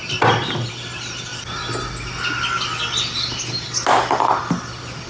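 A wine cork knocked over by a cat's paw, clattering and bouncing a few times on a wooden TV stand about four seconds in, after a single sharp knock about half a second in. Faint bird chirping from the TV's nature footage in between.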